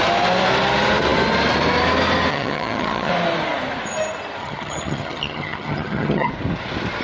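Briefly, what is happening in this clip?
A side-loading rubbish truck works its hydraulic grab arm on a wheelie bin. The diesel engine runs steadily under the hydraulic load, with knocks and clunks from the bin and arm, a whine that rises and falls, and air-brake hisses.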